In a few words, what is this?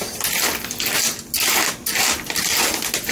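dishes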